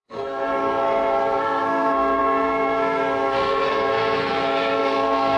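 Hockey arena goal horn, a deep air horn, sounding one long steady multi-tone blast; a hiss of noise joins about halfway through.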